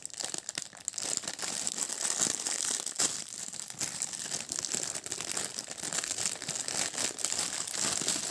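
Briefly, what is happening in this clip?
Packaging being opened: a few short rustles and tears of a cardboard biscuit box.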